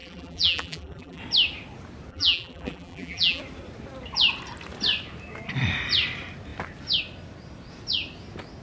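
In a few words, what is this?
bird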